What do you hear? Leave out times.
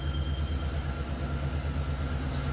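Empty freight flatcars rolling past with wheel clatter and faint squeal, fading out.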